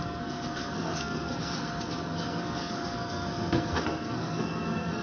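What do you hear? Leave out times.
Daegu Metro Line 2 subway car heard from inside, standing at a platform with a steady hum and a couple of clicks.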